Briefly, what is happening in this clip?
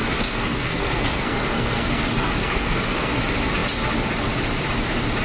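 Passenger train standing at the platform, its diesel locomotive idling with a steady low rumble.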